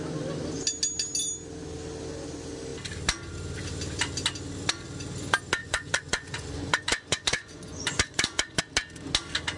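Steel tapered roller bearings from a truck's front wheel hub clinking and rattling as they are scrubbed by hand in a basin of soapy wash water. A few clinks come early, then a quick run of sharp clinks fills the middle.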